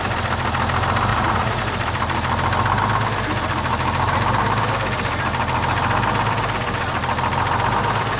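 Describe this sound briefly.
A Detroit Diesel two-stroke diesel engine in a vintage GM bus running just after starting, its pitch rising as it picks up speed.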